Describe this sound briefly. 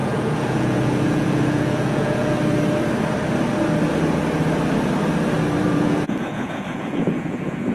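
Inside the cab of a large mining haul truck under way: its big diesel engine and drive run with a steady drone and a faint high whine.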